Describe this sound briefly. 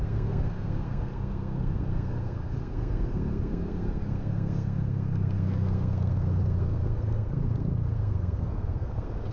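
Motorcycle engine running under way, heard from the bike itself.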